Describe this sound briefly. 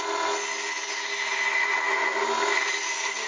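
A hand-held metal tool scraping a spinning wooden ball on a wood lathe: a continuous rough rasping over the lathe's steady motor hum.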